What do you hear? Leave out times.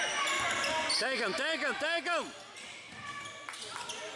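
Basketball game sounds echoing in a large gymnasium: a ball bouncing on a hardwood court, sneakers squeaking on the floor, and players and spectators calling out.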